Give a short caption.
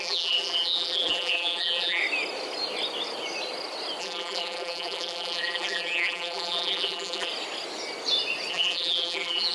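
Birds chirping and calling over a steady, high cricket-like insect trill.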